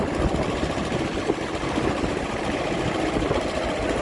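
Steady running of vehicle engines on the move: a motorcycle and, just ahead of it, a homemade mini tractor with a four-cylinder 35 hp diesel engine, in third gear at about 40 km/h.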